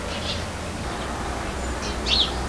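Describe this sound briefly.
Small birds chirping faintly, scattered short high calls over quiet background noise.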